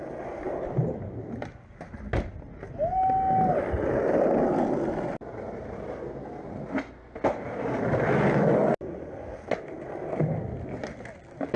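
Skateboard wheels rolling over concrete and asphalt, swelling and fading, with sharp clacks of the board popping and landing about half a dozen times.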